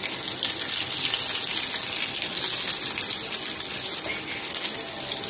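Battered chicken lollipop deep-frying in a wok of hot oil: a steady crackling sizzle of bubbling oil.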